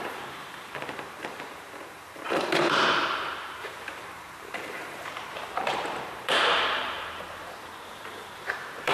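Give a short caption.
Plastic retaining clips of an Opel Astra K rear door panel snapping loose as the panel is pulled off the door. There are a few sharp snaps.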